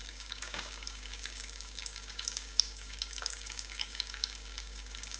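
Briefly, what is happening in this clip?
Crackle bath colour crystals popping in shallow water.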